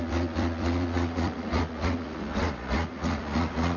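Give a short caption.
Pro Stock pulling tractor's diesel engine running at a rough idle with its exhaust stack smoking.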